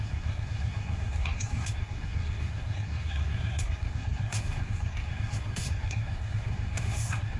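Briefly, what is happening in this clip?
A metal spoon clinks and scrapes against a cooking pan as fish pieces are added to a curry.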